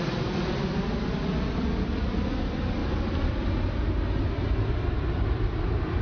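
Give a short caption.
Four-engine jet airliner climbing away at takeoff power.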